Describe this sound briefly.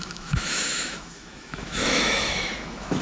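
A person breathing and sniffing close to the microphone, in several short noisy breaths.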